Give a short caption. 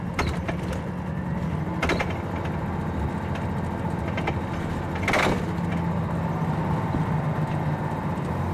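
Detroit Diesel Series 60 diesel engine of an MCI D4000 coach running under way, heard from the rear seats inside the cabin. Several sharp knocks or rattles come through over the engine.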